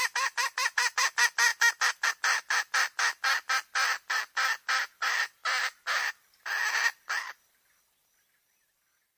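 Junglefowl hen calling: a long run of short, harsh clucking notes, about five a second at first and slowing to a few a second before stopping about seven seconds in.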